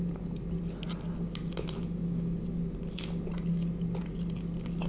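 A person biting into and chewing a soft tortilla-wrapped snack, close to the microphone: wet, squishy chewing broken by sharp clicks, loudest about two and a half seconds in, over a steady low hum.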